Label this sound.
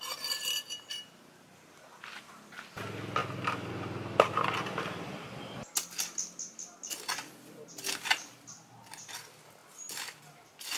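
hand hoe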